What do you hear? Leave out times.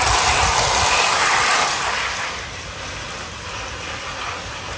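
Water from a garden hose spray nozzle showering onto a basket of fresh grape leaves.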